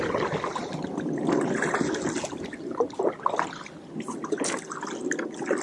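Kayak paddle strokes through the water, with water trickling and splashing off the blades.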